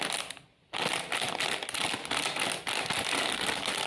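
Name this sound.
snack wrapper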